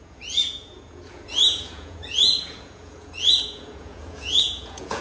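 Shikra hawk calling: a short call that sweeps upward and holds a high note, repeated about once a second, six times.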